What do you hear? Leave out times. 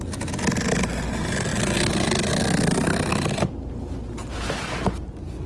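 A folding pocket knife slitting the packing tape along the seam of a cardboard box.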